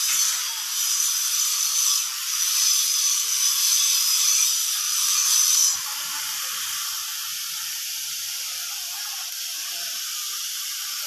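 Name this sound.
power tool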